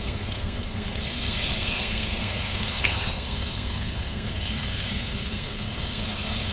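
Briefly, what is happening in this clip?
Luqaimat dough balls deep-frying in hot oil over a low flame in an aluminium wok: a steady sizzle, with a few faint clicks of a steel spoon as more batter is dropped in.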